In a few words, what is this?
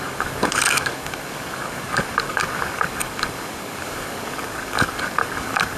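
dry brush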